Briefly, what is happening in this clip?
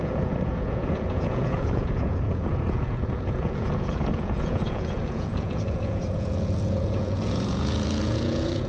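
Off-road buggy's engine running hard while driving across sand dunes, a dense low drone.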